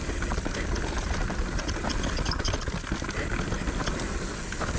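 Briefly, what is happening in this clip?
Mountain bike riding fast down a dirt trail: wind buffeting the microphone with a heavy low rumble, tyres on loose ground and the bike rattling and clattering over rough terrain.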